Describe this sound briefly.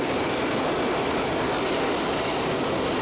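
R-68 subway train entering an underground station and running along the platform with a steady rumble and rattle of wheels and motors.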